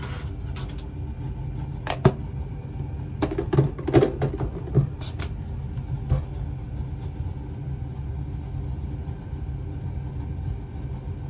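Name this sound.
kitchen utensils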